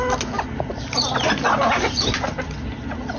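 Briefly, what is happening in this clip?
A flock of chickens clucking and calling while feeding.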